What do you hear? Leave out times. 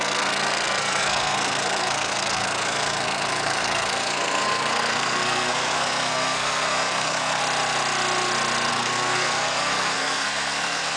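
Toro walk-behind lawn mower's small single-cylinder engine running on wood gas, fed by hose through a copper valve manifold, at a steady idle.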